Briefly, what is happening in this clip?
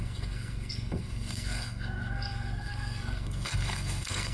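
Chickens clucking.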